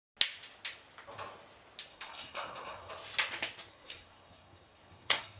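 A second of dead silence, then scattered light clicks and knocks over faint room noise.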